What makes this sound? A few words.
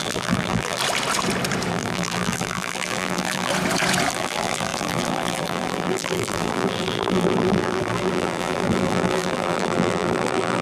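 fish splashing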